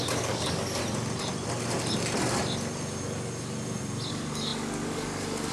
Rudolf-Breitscheid-Straße, Bitterfeld-Wolfen, Deutschland - Greppin morning soundscape
The small town of Greppin is surrounded by chemical factories in the city of Bitterfeld. These are inaudible her, there's only human machines to hear.
Binaural mix from an ambisonic recording with a Sennheiser Ambeo